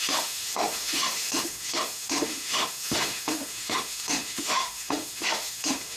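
A slotted metal spoon scraping and knocking against a metal kadhai, about two strokes a second, as mawa (khoya) is stirred over a low flame to soften it, with a faint sizzle underneath.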